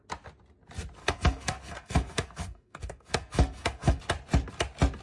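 Pampered Chef Rapid Prep Mandoline being pumped by hand, its plunger driving small potatoes through the blades to dice them: a fast run of sharp chopping clacks, about four a second, with a short break about two and a half seconds in.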